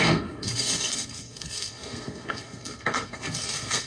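Thin nail-art transfer foil crinkling and rustling as it is handled, with a sharp crackle just after the start and two shorter ones near the end.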